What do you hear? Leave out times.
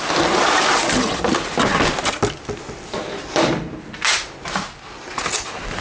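Clear plastic bag wrapped around a toaster oven crinkling and rustling as the oven is carried and set down on a cardboard box, with scattered knocks and thuds of the appliance and cardboard being handled.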